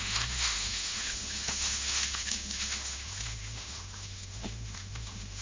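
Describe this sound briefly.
Diluted nettle manure poured from a plastic bucket, splashing and trickling onto a mix of biochar and horse manure in a mortar tub.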